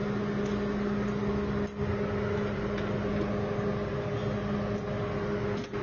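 Steady machine hum with a strong low drone, running loud and unbroken apart from two brief dips, with a few faint clicks.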